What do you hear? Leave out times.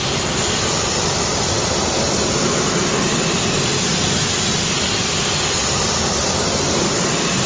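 Pressure washer spraying through a wide 65-degree fan nozzle onto an alloy wheel and tyre: a steady hiss of water spray.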